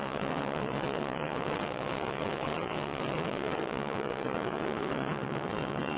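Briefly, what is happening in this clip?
Loud city street traffic: buses and cars running past with engine drone and a few short horn toots.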